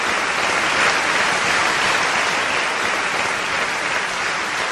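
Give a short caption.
Large audience applauding steadily.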